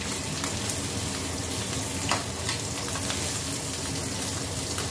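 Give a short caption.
Whole fish frying in hot oil in a frying pan, along with galangal and lime leaves, sizzling steadily. A few sharp clicks come from a metal spatula touching the pan as the fish are moved.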